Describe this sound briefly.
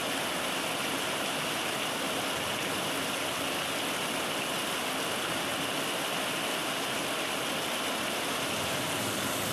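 Heavy rain pouring steadily, splashing into puddles on the ground.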